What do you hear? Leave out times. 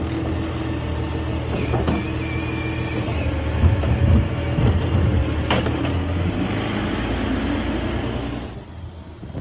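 Automated side-loader garbage truck's diesel engine running while its hydraulic arm grabs, lifts and tips a wheeled cart into the hopper, with a few metal clanks and bangs as the cart is shaken out and set back down.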